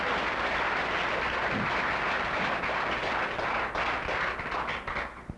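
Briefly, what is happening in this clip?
Crowd applauding in a room.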